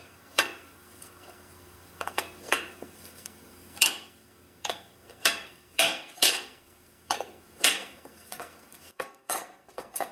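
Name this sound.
wrench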